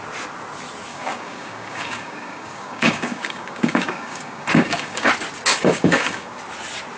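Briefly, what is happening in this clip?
Knocks and clatter of framed paintings being handled as one is lifted away and the next is set down in its place.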